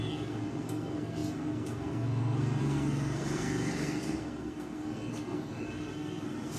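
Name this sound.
vehicle engine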